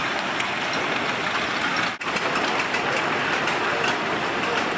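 Steam traction engines running: a steady noisy hiss with mechanical clatter and irregular ticks. There is a brief dropout about two seconds in.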